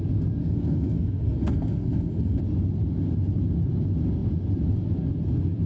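Jet airliner's engines heard from inside the cabin as the plane rolls along the runway: a loud, steady low rumble.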